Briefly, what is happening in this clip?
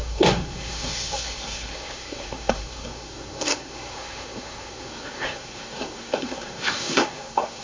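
Packaging on a card box being cut, torn and peeled away, with rustling and scraping as the aluminium card case is slid out of its cardboard sleeve.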